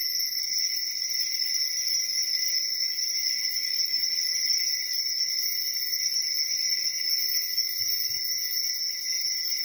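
Altar bells rung without pause by the kneeling server during the elevation at the consecration: a steady, high trilling ring that does not break.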